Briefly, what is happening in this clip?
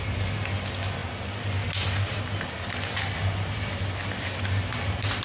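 Tailor's shears cutting newspaper: irregular sharp snips.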